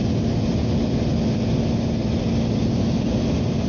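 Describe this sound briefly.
Light aircraft's piston engine and propeller running steadily in cruise, heard from inside the cabin as a constant low drone with the rush of air around the airframe.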